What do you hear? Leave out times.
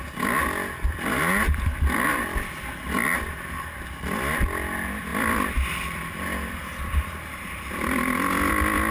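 Motocross bike engine revving hard and dropping back again and again as the rider accelerates, shifts and rolls off around the track.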